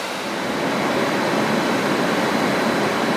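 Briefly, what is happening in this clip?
Steady rush of airflow and engine noise on the flight deck of a Boeing 747-400 in descent.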